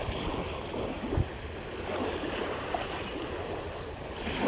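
Small waves washing and breaking on a pebbly shore, a steady rush of water noise that swells a little louder near the end.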